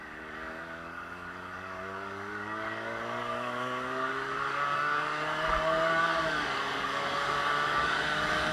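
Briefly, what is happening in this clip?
Motorcycle engine accelerating under load.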